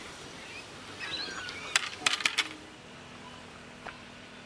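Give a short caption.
Two Siberian husky puppies play-fighting on grass.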